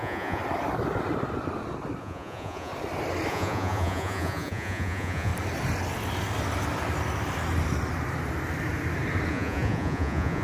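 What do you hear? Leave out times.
Road traffic noise: steady tyre and wind noise from a moving car, with other vehicles going by, swelling and easing.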